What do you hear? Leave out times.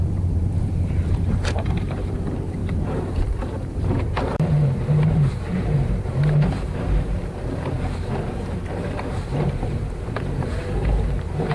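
A crab pot line being hauled up hand over hand from a kayak, with scattered knocks and rubbing of the rope against the hull. Wind on the microphone and lapping water run underneath.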